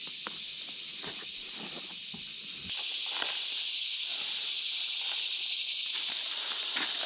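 Steady, high, hissing drone of an insect chorus in summer woods, with faint rustles and small clicks of handling. The drone steps up louder about three seconds in.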